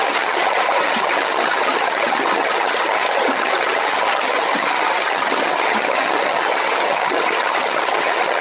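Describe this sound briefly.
Shallow creek water running steadily over a stony bed.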